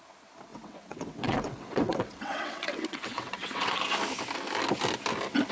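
Thumps, clicks and rustling inside a parked minivan as a person climbs into the front passenger seat, with two sharp knocks about a second and a half and one and a half seconds in.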